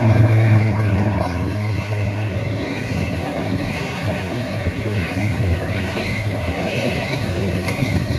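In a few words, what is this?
freight train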